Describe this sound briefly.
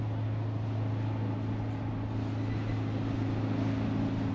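Diesel engine of a passing fishing boat, a steady low drone made of several tones, growing louder as the boat comes closer.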